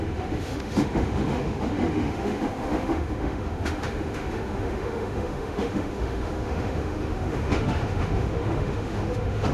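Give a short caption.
Seibu 2000 series electric train running, heard from inside the carriage: a steady low rumble with wheels clicking over rail joints.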